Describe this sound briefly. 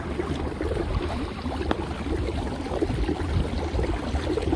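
Water lapping and splashing against a moving kayak's hull.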